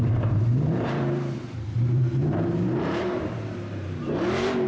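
Volkswagen Touareg V8 running straight-piped, with no exhaust, just after starting: it is revved three times, the pitch climbing and falling back each time, and the last blip is the loudest.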